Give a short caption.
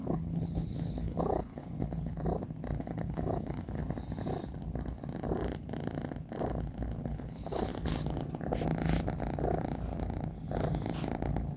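Domestic cat purring steadily, a low continuous rumble, while being stroked, with soft scattered rustles and clicks of the hand moving over fur and bedding.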